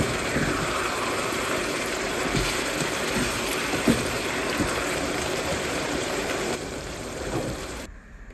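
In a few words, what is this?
frying pan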